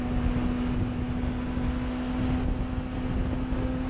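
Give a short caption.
Motorcycle engine running at a steady high cruising speed under wind rush, its drone climbing slowly in pitch as the bike gathers speed.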